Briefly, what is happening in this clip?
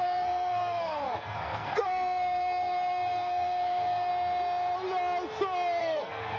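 A Spanish-language football commentator's goal call.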